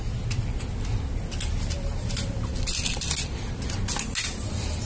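Scattered light metallic clicks and clacks, with a sharper click about four seconds in: an Extreme Tactical V4 PCP air rifle being handled, cocked and loaded for the next shot.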